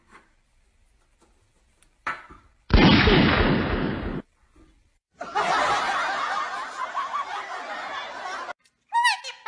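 A loud bang about two and a half seconds in that dies away over a second and a half, the cue for a parrot's play-dead trick with a toy revolver, followed by laughter for about three seconds. Near the end a parrot calls with quick gliding pitch.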